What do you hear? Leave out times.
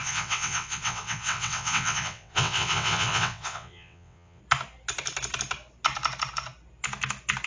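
Ajazz mechanical keyboard with blue switches being typed on quickly.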